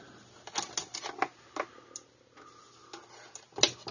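Gallagher S100 solar fence energizer clicking out its pulses about every 1.3 seconds. Irregular clicks and knocks of a test lead being handled on the energizer performance meter come between the pulses, the loudest sharp click just under four seconds in.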